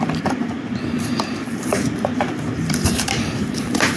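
Clear plastic blister of a die-cast toy car package crackling and clicking as it is pried and peeled off its cardboard backing card, with two sharper cracks about two and four seconds in.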